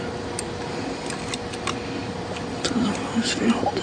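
Small faint clicks and taps of multimeter test probes being moved against the metal pins of a Hubbell plug, over a faint steady hum, with quiet muttering near the end.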